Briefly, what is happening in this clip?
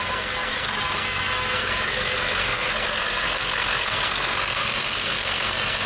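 Stalled traffic on a snowbound street.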